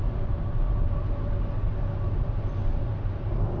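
Steady low rumble of a car driving on the road, heard from inside the cabin, with a faint steady hum over it.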